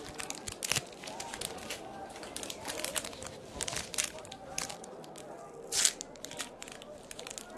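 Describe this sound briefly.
Paper wrapper and backing of an adhesive bandage being torn and peeled by gloved hands.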